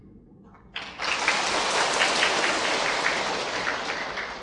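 Large audience applauding. The clapping starts abruptly about a second in and dies away near the end.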